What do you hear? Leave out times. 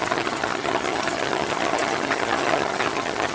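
Campfire burning in the rain: a dense, steady pattering and crackling that never lets up.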